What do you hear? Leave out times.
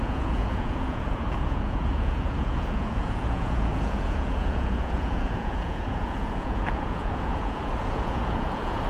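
Steady city road traffic: a continuous rumble of passing cars and other vehicles, with no single event standing out.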